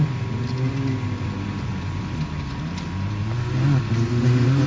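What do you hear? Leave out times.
UTV engines revving and running under load.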